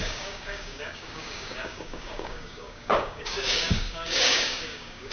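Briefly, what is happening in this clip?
A Panini Immaculate Baseball box being opened and handled: a scattered run of knocks, taps and scrapes as the lid is lifted and the card pack slid out.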